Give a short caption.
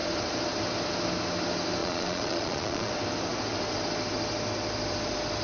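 Freight train hauled by a JR EF66 DC electric locomotive moving slowly, with steady running noise and a hum.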